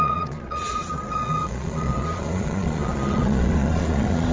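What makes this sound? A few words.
garbage truck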